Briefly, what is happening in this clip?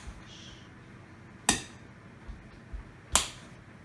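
Knife cutting thin slices from a block of butter.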